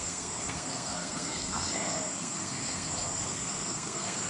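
Outdoor ambience of insects: a steady high-pitched trill with trains of short repeated chirps over it.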